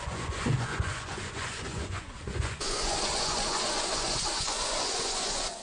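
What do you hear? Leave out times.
A long-handled stiff-bristle brush scrubbing a fiberglass boat hull in irregular strokes, working an oxidation cleaner off the gel coat.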